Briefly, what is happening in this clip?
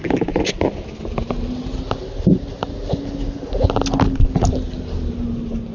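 A small dog and a plush hand puppet rustling and bumping on a cloth-covered floor.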